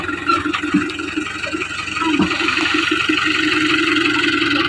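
Tractor diesel engine idling steadily, with a few faint knocks.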